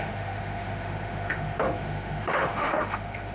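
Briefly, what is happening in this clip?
Metal kitchenware being handled.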